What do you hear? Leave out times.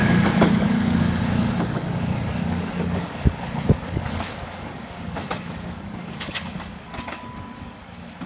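Class 220 Voyager diesel-electric multiple unit running past along the platform.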